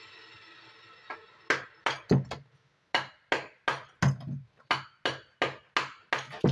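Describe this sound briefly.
Mallet driving a steel chisel into a stone block.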